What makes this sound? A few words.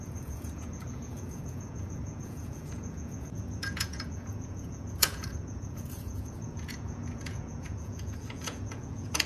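wrench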